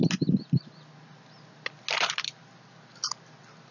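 Pringles Bites being eaten from a foil snack bag. A few loud dull knocks in the first second, then short crackly bursts of crunching and bag crinkling.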